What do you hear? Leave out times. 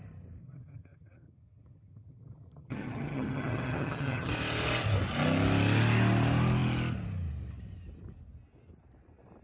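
Off-road pickup truck engine revving hard as the truck drives and climbs through dune sand, its pitch repeatedly rising and falling in three long bursts with brief lulls between.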